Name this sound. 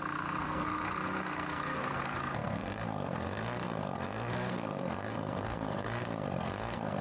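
small engine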